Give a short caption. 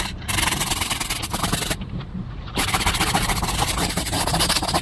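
Brush scrubbing a tire, rapid rubbing strokes, in several short stretches that cut in and out abruptly.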